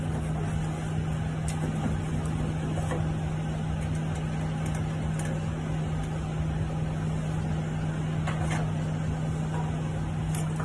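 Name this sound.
machine hum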